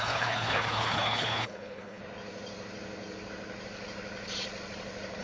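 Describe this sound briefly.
Railway snow plow train ploughing through deep snow: a loud rushing noise with a whine that falls slowly in pitch.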